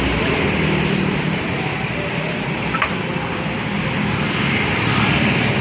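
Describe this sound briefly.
Street traffic passing a roadside stall: motorcycles and cars make a steady rumble.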